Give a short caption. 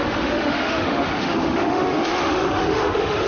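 F/A-18 Hornet's twin jet engines at high power as the fighter pulls up into a vertical climb.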